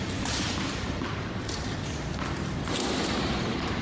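A few sharp knocks of a tennis ball and racket, the loudest about three seconds in, over steady wind noise on the microphone.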